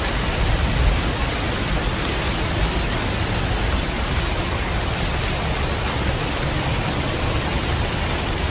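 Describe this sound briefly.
Heavy rain falling steadily: a constant, even hiss with no breaks or single drops standing out.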